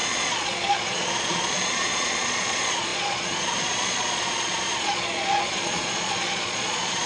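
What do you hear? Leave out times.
Magnetic-base drill running a carbide annular cutter through spring steel: a steady motor whine whose pitch wavers as the cutter bites and loads.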